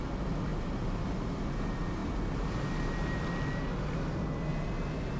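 Water rushing steadily through a running 3D-printed hydro turbine, with a faint high whine that rises slowly in pitch.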